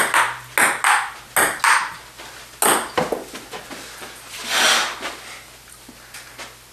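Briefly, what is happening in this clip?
Ping pong ball clicking back and forth in a rally, paddle hits and table bounces in quick pairs.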